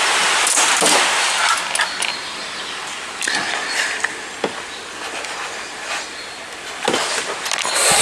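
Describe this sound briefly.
Hands working trim, a door seal and wiring at a hatchback tailgate.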